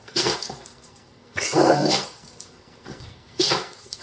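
Pit bull-type dog barking three times, short, longer, short, in answer to being asked to wait for her treats: an impatient demand for the treat.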